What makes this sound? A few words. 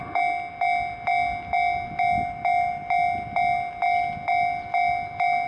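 crossing bell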